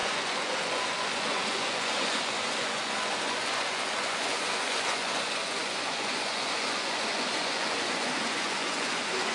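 Märklin H0 model train running on stamped-metal M-track: a steady rushing rolling noise of wheels on rails.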